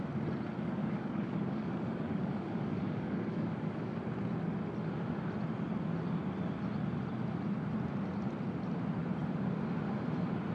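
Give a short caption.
Steady low rumble of vehicle engines and traffic, even throughout with no distinct events.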